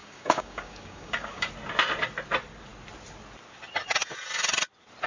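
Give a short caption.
Metal parts being handled and fitted into a cast-aluminium saw base.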